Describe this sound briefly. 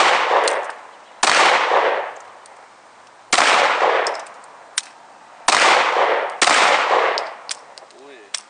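Semi-automatic pistol shots.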